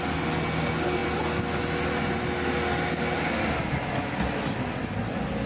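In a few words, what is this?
engine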